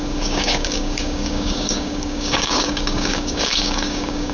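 Thin clear plastic packaging bags crinkling as they are picked up and handled, in soft scattered rustles with a few sharper crackles about two and a half and three and a half seconds in.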